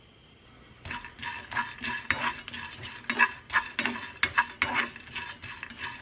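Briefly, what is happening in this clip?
Dried anchovies being stir-toasted in a dry frying pan, the wooden spatula scraping and tapping against the pan in irregular clicks.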